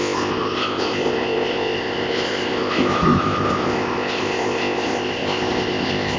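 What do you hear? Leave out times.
New York City subway trains on an elevated steel structure. A train on the far track pulls away, its wheels rumbling and squealing in gliding tones as it builds up in loudness. After an abrupt break, a train runs past close alongside the platform, louder, with rapid wheel clatter and more squeal.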